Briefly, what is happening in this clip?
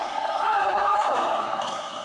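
Badminton rally in a large hall.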